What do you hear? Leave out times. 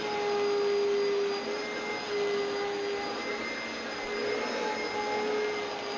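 Oreck XL2 upright vacuum cleaner running steadily over carpet: a constant rushing noise with a motor whine that wavers slightly in pitch.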